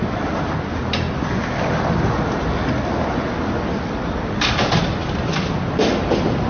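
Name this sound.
street ambience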